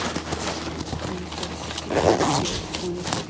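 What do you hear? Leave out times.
Rustling and crinkling of paper banknotes being handled and counted.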